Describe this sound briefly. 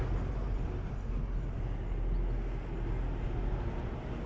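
Road traffic: a heavy motor vehicle's engine running and passing, with a steady low rumble and an engine note that slowly rises and falls.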